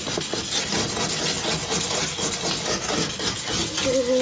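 Pumice scouring stick scraped back and forth over a glass-ceramic electric cooktop, a gritty rasping rub in repeated short strokes, grinding off burnt-on carbon build-up.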